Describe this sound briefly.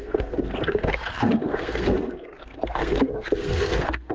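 Sea water churning and bubbling close around a snorkeler's camera as swells push him about on a coral reef. The water comes in irregular surges over a constant low rumble.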